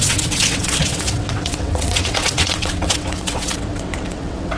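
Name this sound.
crinkling material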